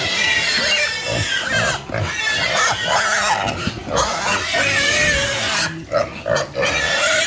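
A group of pigs squealing together, many high wavering calls overlapping almost without a break, with two short lulls in the second half.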